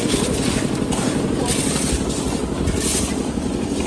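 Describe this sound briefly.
An engine running steadily at constant speed, with a fast, even pulse.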